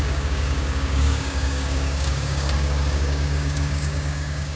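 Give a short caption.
A heavy engine running steadily.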